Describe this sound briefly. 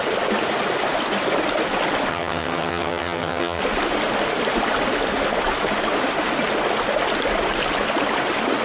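A hooked trout splashing a few times at the water's surface.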